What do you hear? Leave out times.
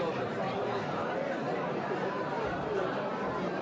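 Many people talking in pairs at the same time, a steady overlapping chatter of voices in a hall with no single voice standing out.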